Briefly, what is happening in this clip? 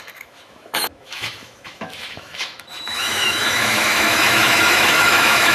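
Cordless drill boring a small pilot hole through steel angle iron.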